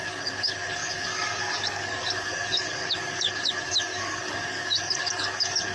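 Silkie and bantam chicks peeping: many short, high chirps, each falling in pitch, coming in quick scattered clusters.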